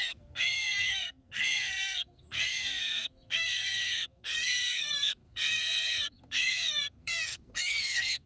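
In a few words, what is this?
myna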